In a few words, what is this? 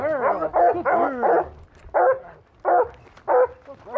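dog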